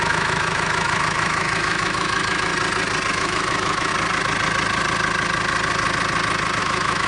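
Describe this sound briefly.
2013 Holden Colorado's 2.8-litre four-cylinder turbo-diesel engine idling steadily.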